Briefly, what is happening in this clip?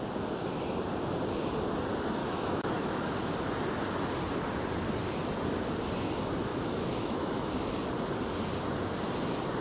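Ocean surf: waves breaking and washing up the beach in a steady, continuous rush.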